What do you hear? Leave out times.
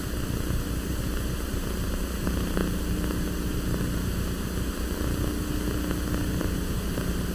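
Steady static hiss with a low electrical hum and nothing else: background noise of an analog videotape transfer.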